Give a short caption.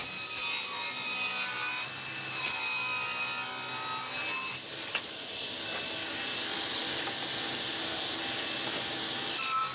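Sliding table saw running and ripping a wooden beam down to 45 × 45 mm in several passes, the cutting sound rising and easing as each pass is fed through.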